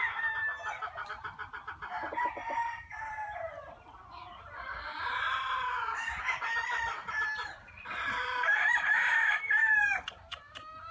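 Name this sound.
rooster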